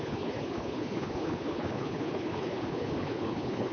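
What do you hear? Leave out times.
Stream water rushing steadily over a small weir and rocks, a loud, even white-water noise.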